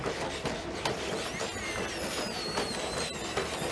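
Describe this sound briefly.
Boston Dynamics SpotMini quadruped robot walking: its electric joint motors whine, rising and falling in pitch, over rapid, regular clicking footfalls.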